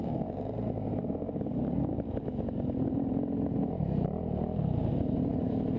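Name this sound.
motorcycle engine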